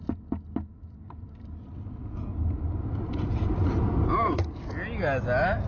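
A few sharp knocks of the camera being handled in the first second, then the steady low rumble of a truck cabin on the move, with voices near the end.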